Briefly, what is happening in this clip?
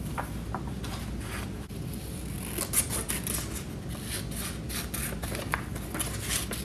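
Scissors snipping paper into thin strips.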